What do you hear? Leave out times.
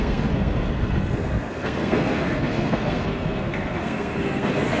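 Freight train of bogie hopper wagons hauled by a Class 66 diesel locomotive, rolling past with a steady clatter of wheels over the rails.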